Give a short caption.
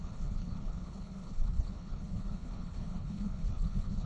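Gusty wind buffeting an outdoor nest-camera microphone, an uneven low rumble that swells and falls.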